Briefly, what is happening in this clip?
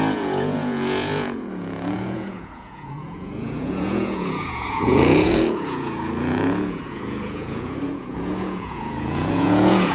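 A Dodge Charger doing donuts: its engine revs up and down over and over, with the tyres screeching as they spin on the pavement.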